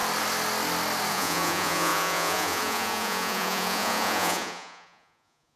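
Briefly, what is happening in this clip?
Pneumatic air hammer fitted with a door-skin forming head running steadily, working a car door skin's edge over to a 45-degree angle at reduced air pressure.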